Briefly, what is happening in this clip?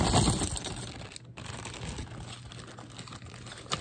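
Plastic zip-top bag crinkling as a handful of metal lapel pins is tipped out onto a cloth-covered table, with a few sharp clicks of pins.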